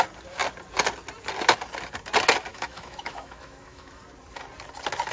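A string of irregular clicks and knocks, several in the first half and one heavier thump near the end.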